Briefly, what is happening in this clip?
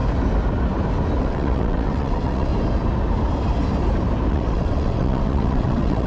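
Empty trash-container freight cars rolling past at speed: a loud, steady rumble and clatter of steel wheels on rail, with a thin steady ringing tone running through it.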